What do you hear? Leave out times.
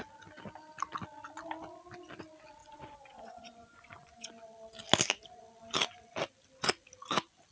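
Close-miked chewing of a mouthful of rice with sambal goreng pete eaten by hand.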